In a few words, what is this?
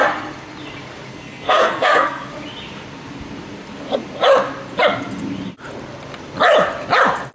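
dog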